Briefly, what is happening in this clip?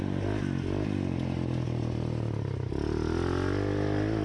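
Dirt bike engine running under way, its pitch climbing and dropping again and again as the rider accelerates and eases off.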